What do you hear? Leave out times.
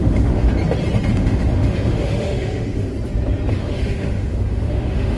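Double-stack intermodal container cars of a long freight train rolling past at speed: a steady heavy rumble of steel wheels on rail, broken by a repeating clatter as the wheel sets pass.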